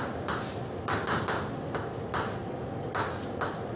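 Chalk striking a blackboard as words are written: a series of sharp, irregularly spaced clicks, a few a second, each with a brief ring.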